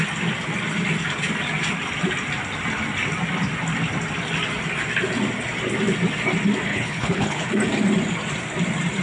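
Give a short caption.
Aquarium water churning and bubbling steadily from the tank's circulation or aeration.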